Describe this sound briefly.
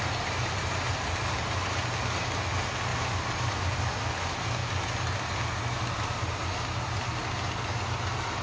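HO-scale model passenger train rolling past on the track.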